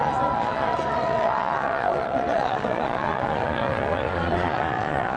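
Crowd of celebrating people on a street, many voices shouting and cheering at once, with several long held shouts overlapping.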